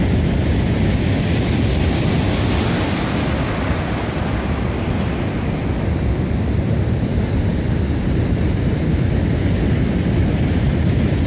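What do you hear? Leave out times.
Heavy storm surf breaking and washing across the beach at high tide, its hiss swelling several times as waves break, with wind buffeting the microphone in a steady low rumble.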